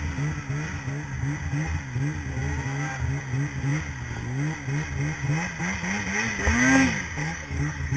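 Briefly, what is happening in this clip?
Polaris snowmobile engine heard on board, revving up and down over and over as the throttle is worked through deep powder.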